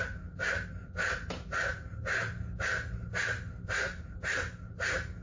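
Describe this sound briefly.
Forceful rhythmic breathing through a rounded, open mouth: the steady pumping breath of Kundalini yoga's Fists of Anger kriya.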